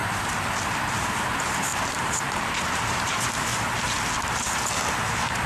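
A horse's hooves stepping a few times on sandy dirt, soft scattered footfalls over a steady low background rumble.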